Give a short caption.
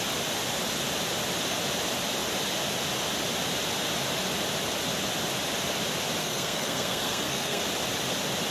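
Heavy rain falling in a steady downpour: a dense, even hiss with no let-up or changes.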